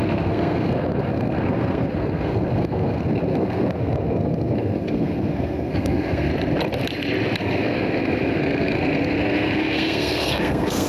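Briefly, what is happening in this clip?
Small motorcycle on the move: a loud, steady rush of wind on the microphone and road noise, with the bike's engine droning beneath.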